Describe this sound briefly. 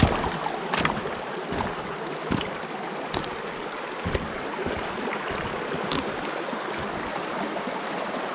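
Small mountain stream flowing and babbling over rocks in a steady rush of water.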